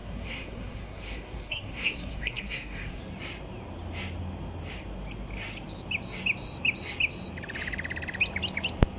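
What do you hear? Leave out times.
Small birds singing.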